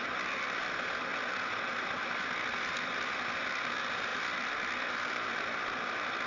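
Off-road vehicle driving fast along a sandy track, its engine and the rush of travel making a loud, steady noise from the onboard camera.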